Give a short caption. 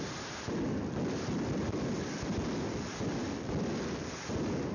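Aerial fireworks display: shells bursting overhead in rapid, near-continuous bangs and crackles.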